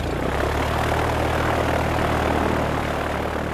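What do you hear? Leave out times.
Propeller-plane engine fly-by.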